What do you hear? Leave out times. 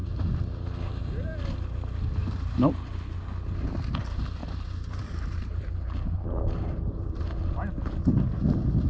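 Steady wind rumbling on the microphone over a constant hiss and rustle of dry cattails being pushed through on foot.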